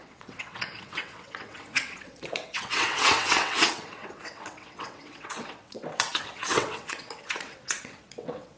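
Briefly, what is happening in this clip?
Chopsticks clicking and scraping against a ceramic bowl as rice is shoveled into the mouth.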